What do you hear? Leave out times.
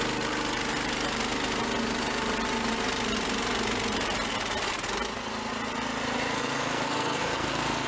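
Toro Snowmaster 724 QXE snowblower's single-cylinder engine running under load as it chews through heavy, melted-and-refrozen snow.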